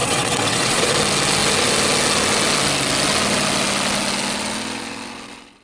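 Supercharged engine of a two-wheel-drive pulling truck idling, its pitch creeping up slightly through the middle. It fades out near the end.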